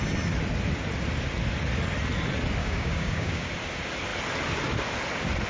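Small waves breaking and washing over the sand at the shoreline, a steady hiss of surf with a low rumble of wind on the microphone. There is one brief knock about four and a half seconds in.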